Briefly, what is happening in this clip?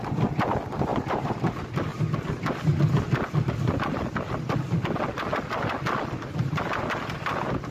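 Aztec ceremonial dance percussion: a drum beating steadily under a dense, fast clatter of rattles and stamping feet.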